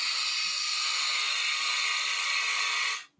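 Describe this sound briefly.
Quarter-inch bowl gouge hollowing a spinning wooden blank on a lathe: a loud, steady rushing cut as shavings are thrown off.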